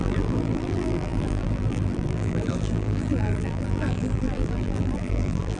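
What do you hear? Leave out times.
Indistinct voices of a crowd over a steady traffic rumble.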